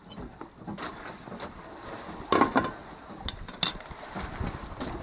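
A glass lid set onto an aluminium cooking pot, giving a few sharp clinks and knocks about two and a half to four seconds in, over a steady background noise.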